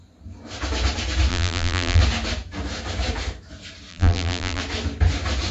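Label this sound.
wipe rubbing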